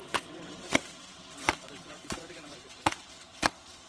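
A steady series of sharp chopping blows, six in about four seconds at an even pace of roughly one every two-thirds of a second.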